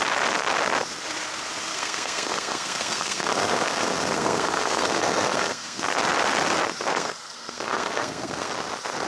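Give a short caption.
Ski-Doo snowmobile running along a packed snow trail: engine and track noise mixed with wind rushing over the microphone.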